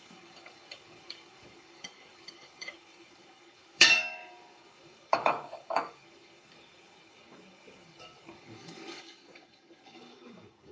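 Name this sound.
sizzling food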